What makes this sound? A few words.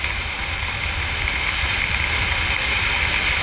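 wind noise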